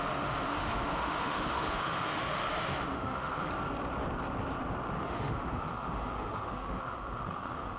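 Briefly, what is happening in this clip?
Motorcycle engine under way, pulling through the gears: its pitch climbs, drops and climbs again several times. Heavy wind rush on the microphone comes and goes over it.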